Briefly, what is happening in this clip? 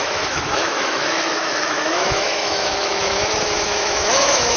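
1/5-scale RC snowmobile driving over snow-covered ice.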